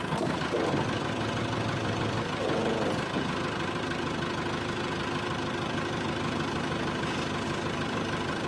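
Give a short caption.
Caterpillar backhoe loader's diesel engine running steadily as the backhoe arm digs out a stump, its note swelling briefly a few times.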